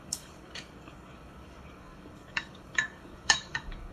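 Close-up eating sounds: a couple of small mouth clicks while chewing, then in the second half several sharp clinks of wooden chopsticks against a ceramic dish as food is picked up.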